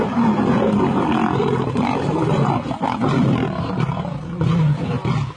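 Lionesses fighting, with loud continuous growling and roaring.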